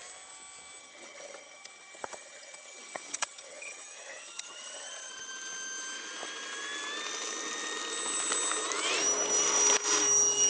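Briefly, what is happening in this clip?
Electric motor and propeller of a Durafly T-28 Trojan RC plane whining in flight, the pitch climbing slowly.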